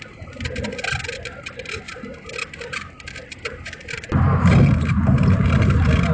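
Road and wind noise of a car travelling at highway speed, heard from inside: a steady rush that abruptly becomes much louder and deeper, with heavy low rumble, a little over three and a half seconds in.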